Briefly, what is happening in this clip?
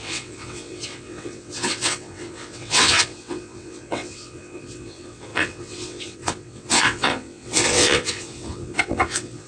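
A knife cutting green onions and ginger on a wooden chopping board: irregular sharp knocks each time the blade meets the board.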